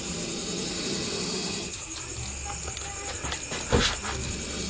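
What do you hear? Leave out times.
Steady high-pitched trill of crickets, with two short hissing bursts.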